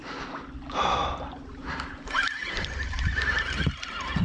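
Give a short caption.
Fishing reel's drag buzzing out line in short bursts while a hooked carp pulls on the bent rod.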